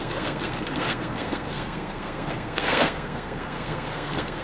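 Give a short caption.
Cardboard shipping box scraping and rubbing against a wooden countertop as it is handled, in several short bursts.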